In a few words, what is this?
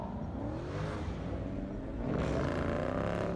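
car engine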